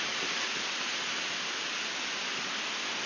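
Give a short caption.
Steady rushing wash of ocean surf breaking on a beach.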